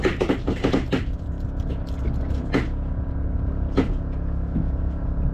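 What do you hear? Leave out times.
A steady engine hum.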